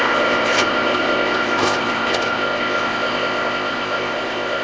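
Steady hiss and hum with a thin, unchanging high tone: the background noise of the recording equipment. A few faint soft ticks come about two seconds in.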